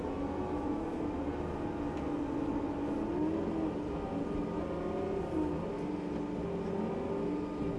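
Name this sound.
tractor engine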